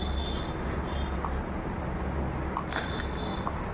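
Steady hiss of heavy rain, with a few faint crackles from hands working potting soil in a plastic basin in the second half.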